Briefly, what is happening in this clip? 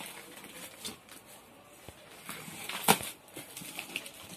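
Cardboard shipping box being opened by hand: packing tape tearing and stiff cardboard flaps rustling and crackling, with a few sharper snaps.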